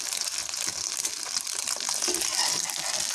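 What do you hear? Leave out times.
Beaten egg frying in hot oil in an aluminium wok: a steady, crackling sizzle.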